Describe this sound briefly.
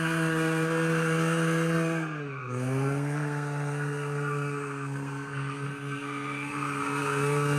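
Front-wheel-drive Ford Fusion sedan doing donuts on wet concrete. The engine is revved hard and held at high revs while the tyres spin and squeal, and it eases off and comes back on several times.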